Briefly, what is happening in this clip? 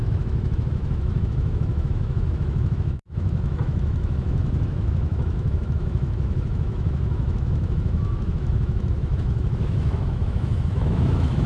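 Steady low rumble of a vehicle on the move, engine and road noise together.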